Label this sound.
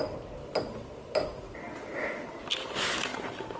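clicks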